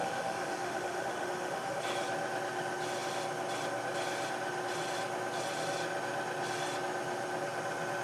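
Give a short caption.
Knee mill spindle switching on abruptly and running with a steady whine, while a chamfer tool cuts deeper into a core-plug hole in an aluminium LS3 engine block, the cutting heard as several short spells of scraping.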